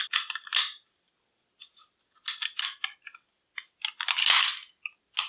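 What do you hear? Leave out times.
Steel slide and frame of a Walther P38 pistol being fitted back together by hand: groups of sharp metal clicks and clacks with short quiet gaps between.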